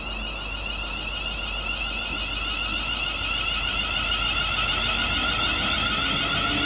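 Siemens Class 350 Desiro electric multiple unit approaching and passing, its traction motors whining in several high tones, with a lower whine rising in pitch over the second half. It grows louder as the train nears.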